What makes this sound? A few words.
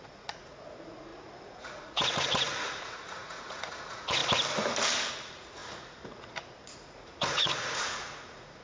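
airsoft rifle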